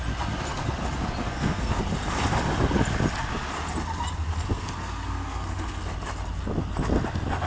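A 4x4 rock crawler's engine running low and steady at crawling speed, its note rising a little about halfway through, with irregular knocks and rustling as it works over rock and brush.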